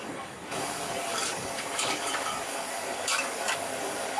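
Miniature live-steam locomotive hissing steam, starting abruptly about a second in, with a few sharp clicks over the steady hiss.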